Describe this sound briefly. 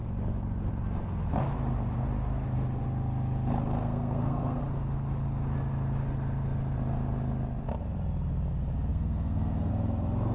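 Harley-Davidson V-twin motorcycle engine running under way, with steady engine tones.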